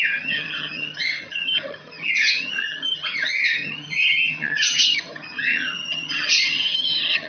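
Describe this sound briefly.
Cockatiel chicks giving begging calls while an adult feeds them.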